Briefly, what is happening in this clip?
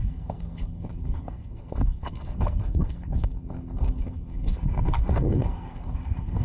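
Footsteps on loose, sandy dirt.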